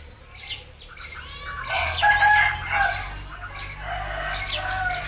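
Roosters crowing, a long call about halfway through and another near the end, with small birds chirping.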